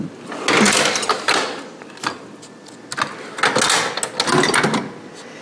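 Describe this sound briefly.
Hand tools clinking and clattering as a toolbox is rummaged through for a small screwdriver: scattered single clicks.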